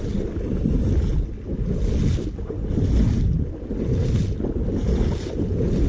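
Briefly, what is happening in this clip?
Someone wading through shallow marsh water.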